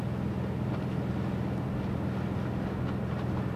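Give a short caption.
A steady low mechanical hum at two constant pitches, with a faint wash of background noise over it. It does not change for the whole stretch.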